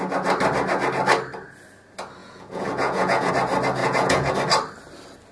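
Needle file rasping back and forth across a thin copper refrigerator capillary tube to score it for cutting. It comes in two bouts of quick strokes with a short pause between, and a short sharp click near the end. The tube is being cut off because it is fully clogged.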